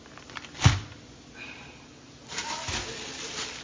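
A single sharp knock about a second in, then a clear plastic produce bag rustling and crinkling as it is handled in the last second and a half.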